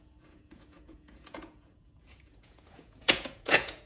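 Piano-key transport controls of a Califone 5230AV cassette recorder clacking as the keys are pressed and the cassette door springs open: a few small clicks, then two loud sharp clacks about half a second apart near the end.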